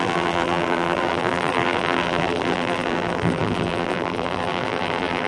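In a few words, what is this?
jet engine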